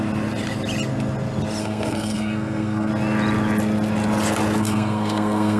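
Radio-controlled Traxxas TRX-4 crawler's electric motor and gear train running with a low steady whine as it creeps down a dirt rut, tyres crackling over gravel and small stones. A single sharp knock comes about three-quarters of the way through.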